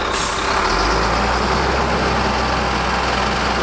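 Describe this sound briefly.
Heavy diesel dump truck engine running steadily with a deep rumble. Later it eases off and gives way to scattered knocks and clatter.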